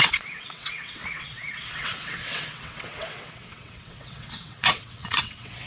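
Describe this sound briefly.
Steady high chirring of crickets, with scattered sharp clicks and knocks over it.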